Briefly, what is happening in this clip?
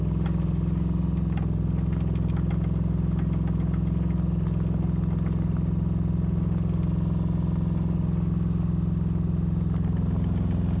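Daewoo Solar 010 mini excavator's small Yanmar diesel engine running steadily as the machine tracks over snow.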